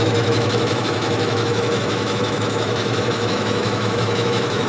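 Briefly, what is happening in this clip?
NH22 centre lathe running with its chuck spinning: a steady gear-driven machine hum with a strong fixed mid tone.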